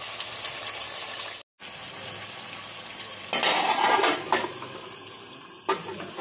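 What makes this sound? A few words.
pot lid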